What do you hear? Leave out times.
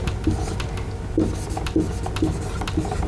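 Marker writing on a whiteboard: a handful of faint, short pen strokes as the figure and word are written.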